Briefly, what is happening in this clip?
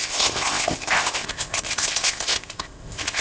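Clear plastic zip-lock bags of small pet treats crinkling and rustling as they are handled and packed close to the microphone, with a few short pauses between bouts of handling.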